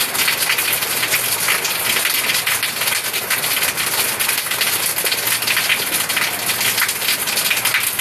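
Steady rain falling, a constant hiss with many small drops pattering on nearby surfaces.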